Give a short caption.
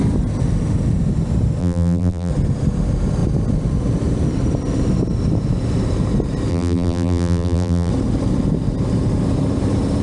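Motorcycle engine running on the move, its pitch rising and falling with speed.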